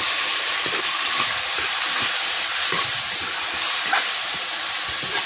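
Onion, tomato and spice masala sizzling in mustard oil in a kadai while a spatula stirs it, a steady hiss with two sharp clicks about three and four seconds in.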